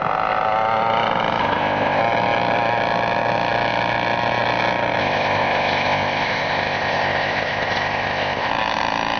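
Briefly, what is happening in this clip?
Small engine of a radio-controlled model aircraft in flight, running steadily with a high pitch that rises and falls as it throttles and passes.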